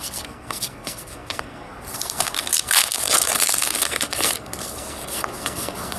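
Baseball trading cards being flicked and slid through the hands, with scattered light clicks, then a dense rustle of card and paper about one and a half seconds in that lasts some two and a half seconds.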